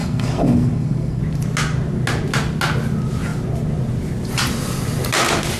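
Plastic DVD cases clicking and clacking as they are handled and shuffled, a scatter of light clicks with one louder clack about five seconds in, over a low steady room hum.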